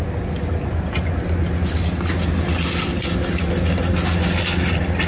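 Steady low mechanical hum with faint scattered crackles and ticks, which grow busier about one and a half seconds in.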